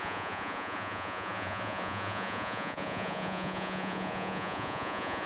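Cars passing close on a busy city street: a steady rush of tyre and engine noise. One engine note holds low for the first half, then after a short break about two and a half seconds in, a higher engine note is heard for nearly two seconds.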